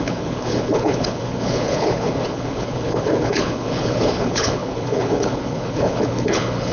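Chef's knife cutting raw beef round into thin strips on a plastic cutting board: light, irregular taps of the blade striking the board.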